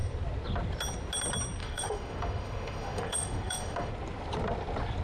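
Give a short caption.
Bicycle bell dinging over and over in quick pairs of strikes, each one ringing briefly at the same high pitches, over a steady low rumble of the ride.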